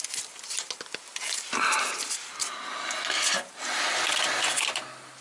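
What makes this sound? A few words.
wiring handling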